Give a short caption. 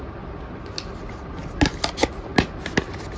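A metal powder tin being handled: its aluminium foil seal crinkles as it is pressed back down, and its plastic lid clicks as it is fitted onto the rim.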